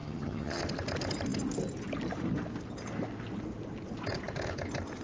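Lake water splashing and bubbling around a diver lying face down at the surface, with two short bursts of crackling splashes, about a second in and again about three and a half seconds later.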